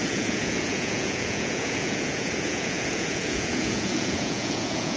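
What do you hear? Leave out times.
Floodwater rushing over a submerged dirt road, churning in standing waves: a steady, unbroken rush of fast-moving water.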